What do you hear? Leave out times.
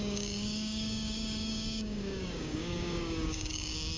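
IAME X30 Super 175 cc two-stroke shifter kart engine at racing speed: its note climbs steadily under acceleration.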